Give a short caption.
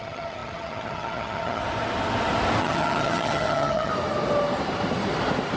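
Venice Simplon-Orient-Express passenger train, hauled by an SNCF BB 26000 electric locomotive, approaching and passing at speed.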